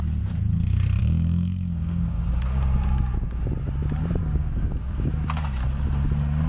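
Off-road vehicle's engine running low, at idle, as the vehicle creeps downhill, with scattered scraping and clicking in the middle. The engine pitch rises slightly near the end.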